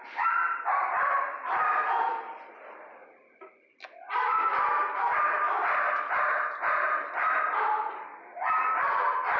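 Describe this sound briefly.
Dogs in shelter kennels barking in runs of several quick barks, with short pauses between runs.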